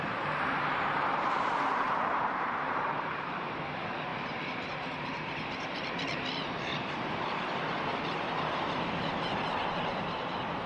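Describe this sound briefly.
Jet airliner engines with a broad roar.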